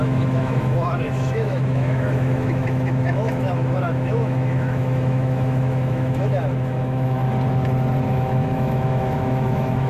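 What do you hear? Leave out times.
Combine harvester running steadily while harvesting alfalfa seed, heard from inside the cab: a loud, even drone with a strong low hum and overtones.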